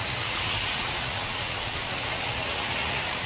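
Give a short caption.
Steady low hum with a constant background hiss, unchanging throughout, with no distinct events.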